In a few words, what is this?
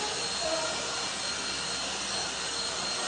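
vacuum cleaner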